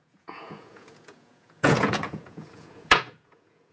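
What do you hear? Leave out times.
Control knobs being pulled off their shafts on the front panel of a late-1970s Pioneer stereo receiver: about four sharp clicks and knocks, with short scraping rubs between them.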